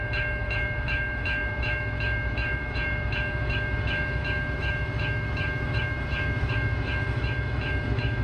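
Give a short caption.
Clyde-EMD X-class diesel locomotive X31.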